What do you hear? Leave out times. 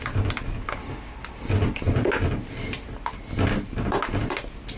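A whisk clinking, tapping and scraping against a stainless steel mixing bowl as whipped cream is stirred into the condensed-milk mixture, in irregular short knocks.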